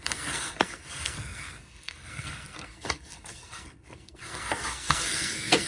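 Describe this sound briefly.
A diamond painting canvas and its release sheet rustling and crinkling as they are handled and peeled back, with a few sharp ticks.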